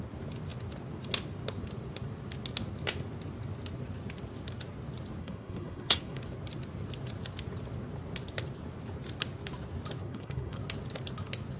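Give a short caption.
Record-surface crackle: irregular clicks and pops over a steady low rumble.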